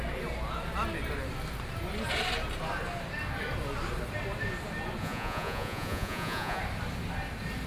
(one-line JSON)
{"title": "前鎮區盛豐里, Kaohsiung City - In front of the coffee shop", "date": "2014-05-14 23:14:00", "description": "In front of the coffee shop, Traffic Sound", "latitude": "22.61", "longitude": "120.31", "altitude": "21", "timezone": "Asia/Taipei"}